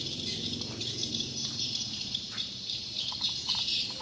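Swiftlets twittering, a dense continuous high chatter of many birds over a low steady hum. The sound drops out for an instant near the end.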